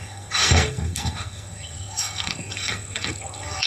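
Paint containers and a bottle of acrylic thinner being handled while paint is mixed: a short rushing noise about half a second in, then several light clicks and taps, the sharpest near the end, over a faint steady hum.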